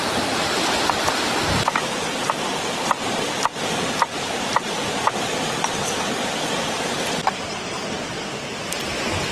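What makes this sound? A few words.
knife chopping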